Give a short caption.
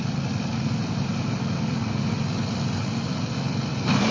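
Top Fuel dragster engines, supercharged nitromethane-burning V8s, running loudly at the starting line.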